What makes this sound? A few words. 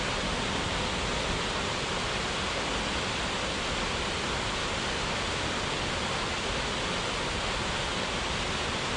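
waterfall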